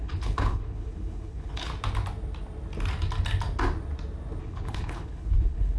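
Computer keyboard typing: scattered, irregular keystrokes as a line of CSS code is typed out.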